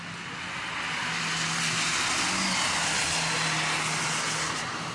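Toyota HiAce rally van passing on wet tarmac: its engine holds a steady note under a loud hiss of tyres and spray, which swells over the middle seconds and eases as the van moves away.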